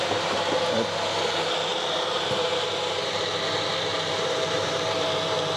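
Personal blender running steadily, blending a banana, milk and protein-powder shake.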